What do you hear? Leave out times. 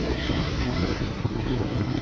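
Wind rushing over the microphone of a Bajaj Avenger motorcycle riding at highway speed, a loud, steady roar with the bike's engine and road noise beneath it.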